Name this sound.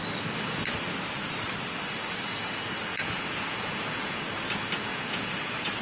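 computer mouse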